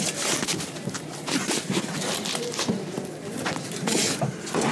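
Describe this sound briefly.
Irregular clicks, knocks and rustling from a handheld camera being moved through a cramped, dark space, with indistinct voice sounds.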